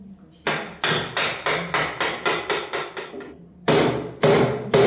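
Mallet striking the wooden legs and stretchers of a Windsor chair undercarriage to drive the joints home. A quick run of about ten blows at roughly four a second is followed, after a short pause, by three harder blows near the end.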